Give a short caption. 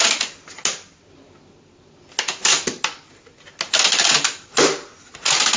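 Irregular plastic clicks, snaps and rustling as a handheld car vacuum cleaner's parts are handled and fitted together; the cleaner's motor is not running.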